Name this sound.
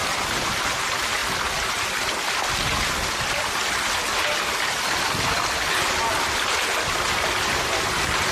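noise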